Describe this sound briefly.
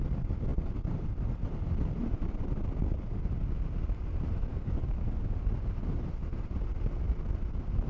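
Motorcycle riding at steady road speed: wind rushing over the helmet-mounted microphone, with the engine running underneath.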